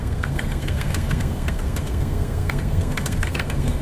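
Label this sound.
computer keyboard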